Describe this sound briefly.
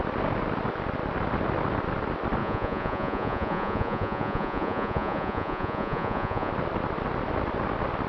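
Steady rush of wind over the onboard camera of a Sonicmodell Mako FPV flying wing in cruise, with a faint steady whine from its electric motor and APC 7x5 propeller underneath.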